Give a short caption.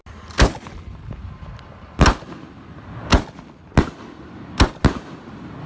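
Epic Thunder aerial firework canister shells going off: seven sharp, loud bangs.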